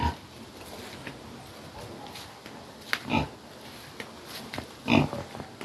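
Domestic pig grunting: a few short grunts a second or two apart.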